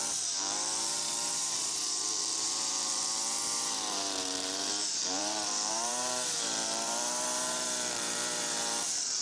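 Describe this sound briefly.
Makita EM3400U brushcutter's two-stroke engine running at full throttle while its nylon trimmer line cuts grass, the engine pitch wavering as the line takes load.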